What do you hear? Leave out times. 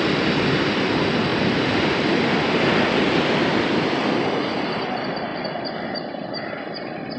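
Sea surf breaking on a sandy beach.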